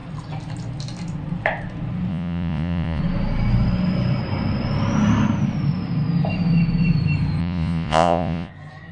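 Thick blended juice pouring from a blender jar into a glass bowl: a steady splashing pour that grows louder, with sharp clinks about one and a half seconds in and again near the end. The pour stops about eight and a half seconds in.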